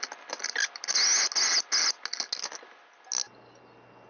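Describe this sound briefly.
Spring clamps being taken off a guitar headstock and the neck shifted on a wooden board: irregular scraping and rustling with sharp clicks and a brief squeak.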